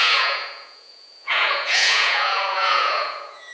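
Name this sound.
animal calls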